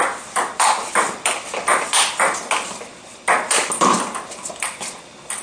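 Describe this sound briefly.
Table tennis rallies of loop and counterloop: the ping-pong ball clicking off the rubber of the paddles and bouncing on the table in quick alternating hits.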